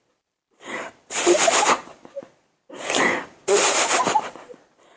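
Four short, breathy vocal sounds, huffs and puffs of breath about half a second to a second long, the first one faint.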